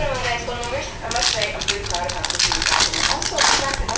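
Plastic trading-card pack wrapper being torn open and crinkled by hand. There are sharp crackles about a second in, again near three seconds, and the loudest one shortly before the end.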